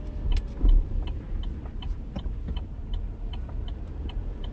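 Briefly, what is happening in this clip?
Car cabin rumble while driving, steady and low.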